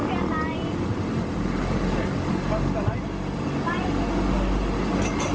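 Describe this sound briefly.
A rider rolling down an enclosed metal roller slide: the rollers under the rider rumble and clatter steadily.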